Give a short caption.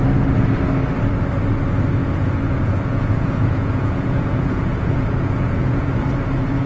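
Ferry engines running at a steady, unchanging low drone, with a constant hum over it.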